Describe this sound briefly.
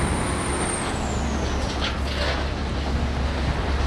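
Heavy diesel construction machinery and road traffic running steadily.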